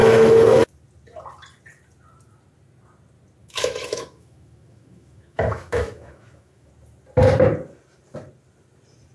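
Hand blender running with a steady whir in a pot of soup, puréeing the boiled vegetables, then switched off abruptly a little over half a second in. After it come a few short knocks and clatters of the blender and steel pot being handled.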